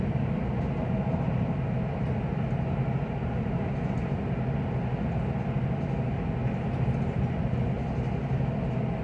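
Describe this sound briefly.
Solaris Urbino 12 III city bus under way, heard from inside the passenger cabin: a steady engine and drivetrain drone with road rumble, its tones drifting a little in pitch with speed.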